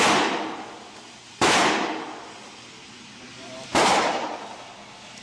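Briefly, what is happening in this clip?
Five gunshots echoing in an indoor shooting range, the first two in quick succession, each sharp report trailing off in a long reverberant decay.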